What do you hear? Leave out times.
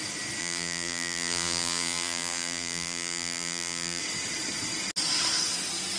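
Large vertical band saw running, its blade cutting through logs. The sound is a steady whine over even noise, with three very short breaks.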